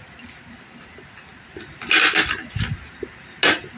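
Close-up eating noises from a person eating crab and fish by hand: a short wet mouth sound about two seconds in, a few faint clicks, and a single sharp tap near the end as a small sauce bowl is handled on the table.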